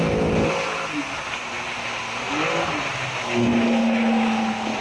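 Speedboat running fast through the sea: engine noise mixed with the rush of water and spray, and wind across the microphone.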